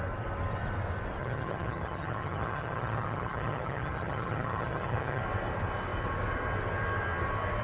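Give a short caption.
Twin-engine narrow-body jet airliner taxiing, its engines a steady low rumble that grows slowly louder as it comes closer.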